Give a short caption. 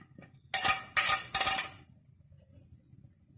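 A metal spoon scraping and tapping against a ceramic plate as shredded vegetables are pushed off it into a pot.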